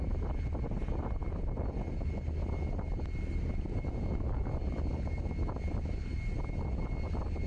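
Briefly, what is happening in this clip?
Low steady rumble of the container ship MOL Paradise under way close by, with wind buffeting the microphone and water washing against the breakwater. A thin steady high whine sits over it.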